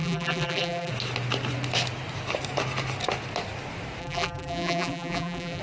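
Ballpoint pen writing on notebook paper: faint, irregular scratches and small ticks of the pen tip as the letters are formed.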